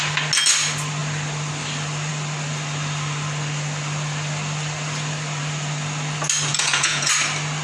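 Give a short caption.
Glass bowls clinking together as chopped fruit is tipped into a glass bowl of custard.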